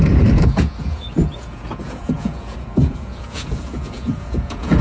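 Plastic kayak hull being handled and lifted up against a truck's ladder rack: low rumbling as it is hoisted, with a few short hollow knocks, the sharpest about three seconds in, and more rumbling near the end.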